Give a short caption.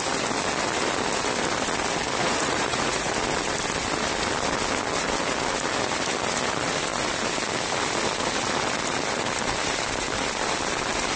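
Heavy rain falling steadily on a wet paved road and the grass and leaves beside it, an even hiss with no let-up.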